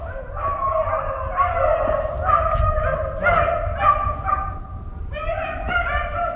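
A pack of beagles baying faintly, a string of drawn-out bawls about two a second, some overlapping, as the hounds run a rabbit's trail. A low rumble runs underneath.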